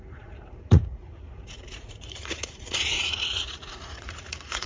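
Paper flower petals rustling and crinkling as they are pressed and pinched together around a glued stem, with a single sharp knock about a second in.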